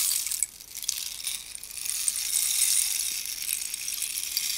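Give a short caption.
Rainstick being tilted, its pebbles trickling down the inside with a soft, rain-like hiss.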